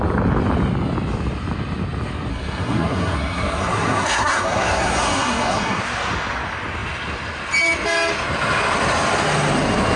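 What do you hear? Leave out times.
Semi trucks driving past close by, engine and tyre noise swelling and fading.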